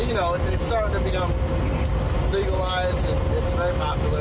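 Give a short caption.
Steady engine and road drone inside a truck cab cruising at highway speed, with a constant hum held at one pitch throughout. A man talks over it.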